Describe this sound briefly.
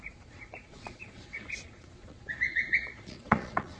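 Ducklings and a gosling peeping: a scatter of soft, high peeps.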